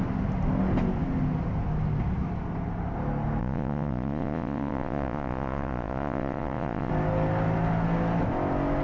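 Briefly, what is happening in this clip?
Aston Martin GT4 race car's V8 engine under hard acceleration, its pitch climbing through the revs and dropping back at each upshift.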